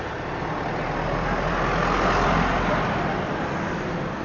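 A motor vehicle passing close by in street traffic. Its noise grows to a peak about halfway through, then fades.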